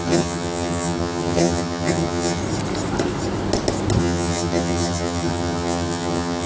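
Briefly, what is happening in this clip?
Stylus writing on a tablet screen: a string of light, irregular taps and scratches as pen strokes are made, over a steady low hum.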